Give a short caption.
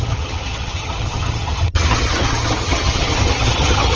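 Light rain falling steadily, with scattered drops ticking over an even hiss and a steady low rumble underneath.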